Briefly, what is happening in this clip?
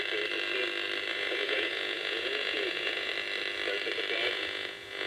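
Simple single-coil radio receiver with a ferrite-rod antenna hissing with static, a weak station's voice faint under it, as the rod is turned to find the direction of best reception.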